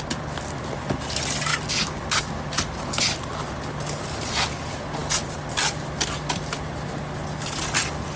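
Steel mason's trowel working wet mortar: scraping it up and spreading and pressing it along the top of a concrete block wall, heard as irregular sharp clicks and short wet scrapes.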